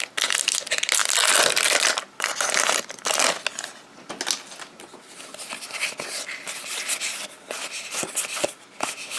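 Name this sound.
foil wrapper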